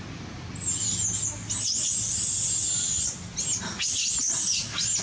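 High-pitched animal calls. The first is a long, wavering squeal or chirp, and several short calls that rise and fall follow it.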